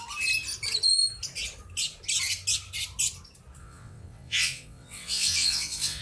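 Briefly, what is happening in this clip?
A flock of small caged parrots chattering.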